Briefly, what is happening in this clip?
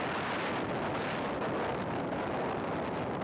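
Loud, steady wind rushing over a microphone held out of the window of a moving car, mixed with the car's road noise.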